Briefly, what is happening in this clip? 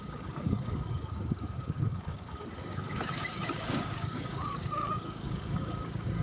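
Motorcycle engine running steadily as the bike is ridden along an unpaved dirt road.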